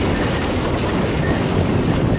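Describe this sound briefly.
Victorian Railways K class 2-8-0 steam locomotive K160 working under steam, heard from the footplate: a steady beat of exhaust over loud running noise from the engine and wheels.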